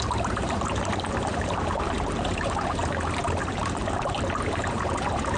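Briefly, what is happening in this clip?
Pond water steadily babbling and trickling, a dense run of small splashes and bubbles at the surface.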